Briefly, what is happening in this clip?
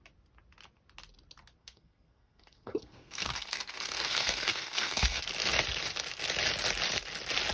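Small plastic bags of diamond-painting drills being picked up and handled, crinkling.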